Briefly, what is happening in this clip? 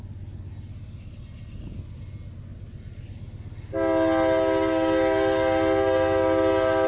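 Approaching freight diesel locomotive sounding its air horn in two long blasts, each a chord of several notes.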